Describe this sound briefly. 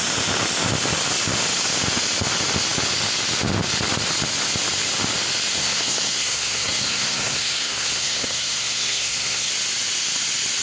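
Aluminium pressure cooker's whistle weight letting off steam.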